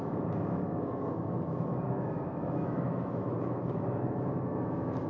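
A loud, steady, gong-like metallic drone of many held tones, with a few faint clicks over it.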